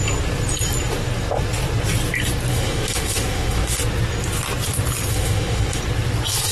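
Close-miked chewing of a breadcrumb-coated fried corn dog, with scattered crisp crunches and a louder crunchy bite about six and a half seconds in. A steady low hum runs underneath.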